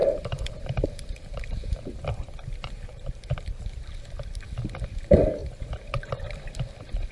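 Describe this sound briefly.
Underwater sound through an action camera's waterproof housing: a steady low rumble of moving water with many small clicks. There are three louder, brief bursts, spread through.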